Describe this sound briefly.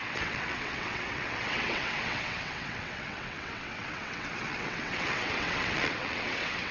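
Surf breaking on a sandy beach.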